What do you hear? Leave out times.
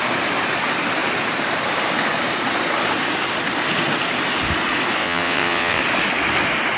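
Steady rushing of a small river's current.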